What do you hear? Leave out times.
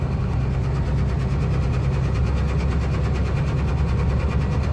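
Semi truck's engine and road noise heard inside the cab while driving at highway speed: a steady low drone.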